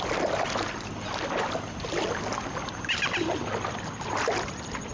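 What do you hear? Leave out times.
Kayak paddle strokes.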